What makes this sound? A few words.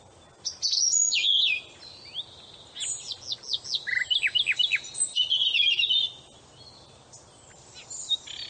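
bird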